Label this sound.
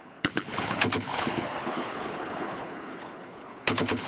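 machine gun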